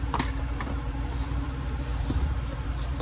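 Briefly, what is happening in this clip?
A few light clicks of plastic action-figure parts being handled and pressed together, over a steady low hum.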